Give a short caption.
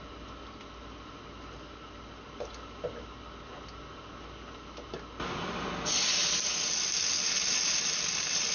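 Metal tongs tap lightly on a frying pan of egg-soaked baguette slices.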